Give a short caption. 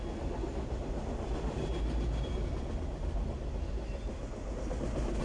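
Enclosed autorack freight cars rolling past at speed.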